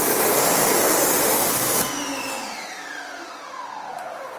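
Active 2.0 electric pressure washer spraying a jet of water through a white tip: a loud, steady hiss that cuts off sharply about two seconds in. After it stops, the machine winds down with a falling whine that fades away.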